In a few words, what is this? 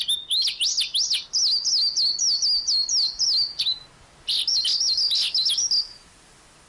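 lark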